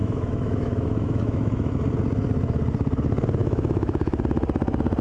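Suzuki DR-Z400's single-cylinder four-stroke engine coming off a slow roll and settling into idle, with an even, rapid thump from about halfway in.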